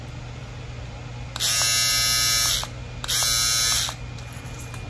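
Small battery-powered women's electric shaver switched on twice, buzzing for about a second each time with a short pause between.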